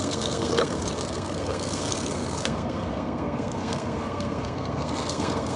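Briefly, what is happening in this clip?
Small fishing boat's engine running steadily, with a few short sharp knocks over it.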